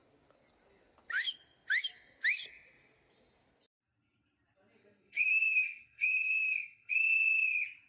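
Whistle blasts: first three quick upward-sliding whistles about half a second apart, then, after a short gap, three long steady whistle blasts in a row.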